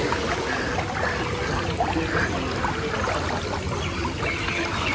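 Floodwater sloshing and swishing around legs as people wade through waist-deep water, with small splashes here and there.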